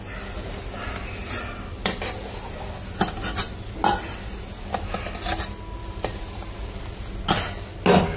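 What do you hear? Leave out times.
Stainless steel milk pitchers clinking as frothed milk for a cappuccino is poured between them: a few scattered taps.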